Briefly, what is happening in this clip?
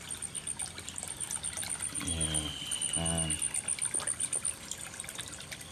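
Water trickling and pouring into a koi pond, with small splashes at the surface where koi are feeding.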